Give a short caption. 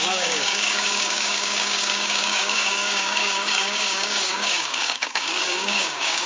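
Orpat mixer grinder's motor running at full speed with a steady hum and high hiss, grinding pieces of brick to powder in its stainless steel jar.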